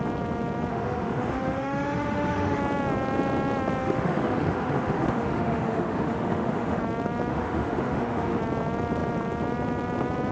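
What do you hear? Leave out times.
Parrot Disco fixed-wing drone's electric pusher-propeller motor buzzing, heard from the onboard camera with wind rushing past.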